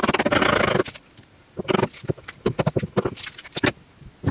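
Scissors cutting through 160 gram twill carbon fiber fabric. A dense run of cutting fills the first second, followed by scattered short snips and crackles.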